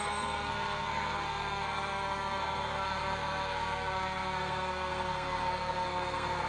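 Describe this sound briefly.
A fire engine's diesel engine idles while a siren-like tone winds slowly down.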